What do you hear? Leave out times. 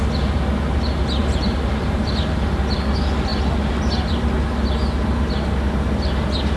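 Costa Favolosa cruise ship passing close, giving a steady low drone from its machinery, with small birds chirping in short high notes throughout.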